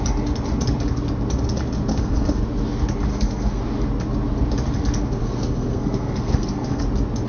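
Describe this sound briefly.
Computer keyboard being typed on: irregular runs of key clicks, over a steady low hum.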